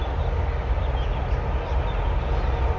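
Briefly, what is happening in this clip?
Wind buffeting the microphone: a steady, uneven low rumble, with a few faint, brief high chirps.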